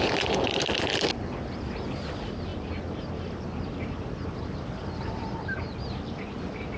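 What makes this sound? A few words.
plastic bag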